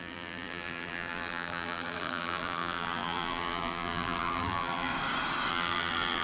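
Handheld gas brazing torch hissing steadily while copper refrigerant pipes of an air conditioner are brazed, growing louder over the first few seconds.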